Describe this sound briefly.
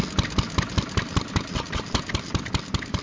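Shikoku Karui Type M 3 hp single-cylinder stationary oil engine running steadily.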